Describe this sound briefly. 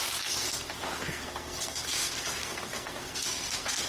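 Bible pages being leafed through.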